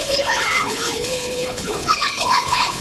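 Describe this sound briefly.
Children's high-pitched shouts and drawn-out cries, several voices overlapping.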